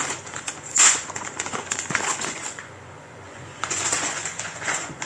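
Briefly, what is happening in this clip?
Packaging being handled: crinkling plastic with many irregular clicks and taps.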